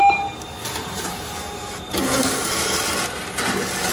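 ATM beeping once, then its cash deposit slot mechanism running in two stretches of about a second each as dollar bills are fed into it.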